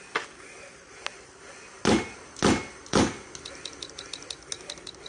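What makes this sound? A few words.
paintball marker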